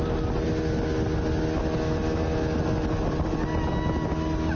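Motorboat engine running at speed with a steady drone, mixed with rushing water from the boat's wake.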